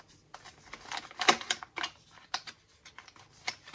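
Paper and cardboard crinkling and clicking as a drip-bag coffee paper filter is handled and slid out of its box: irregular crisp ticks, the loudest about one and a half seconds in.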